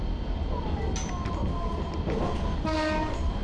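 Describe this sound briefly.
Diesel railcar running along jointed track, heard from the cab: a steady low running drone with irregular clacks of the wheels over rail joints.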